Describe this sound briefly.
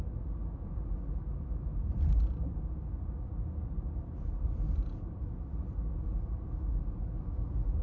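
Steady low rumble of road and engine noise inside a moving car's cabin, with a few faint ticks along the way.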